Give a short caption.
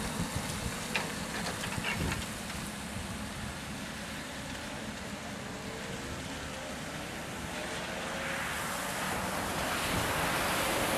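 Škoda 14Tr trolleybus passing and driving away, with tyre noise on a wet road.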